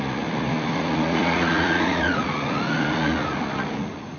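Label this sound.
crane engine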